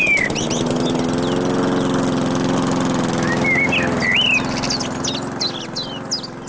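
Small birds chirping and whistling in short rising and falling calls over a steady low hum, the whole fading out near the end.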